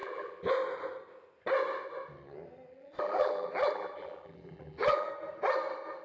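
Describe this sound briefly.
A large Labrador-type dog barking over and over.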